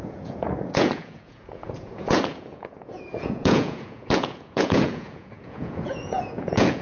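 Aerial fireworks going off: about ten sharp bangs at uneven intervals, each trailing off in a short echo, with a few brief whistles between them.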